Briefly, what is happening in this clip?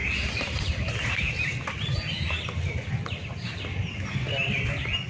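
Small birds chirping over and over.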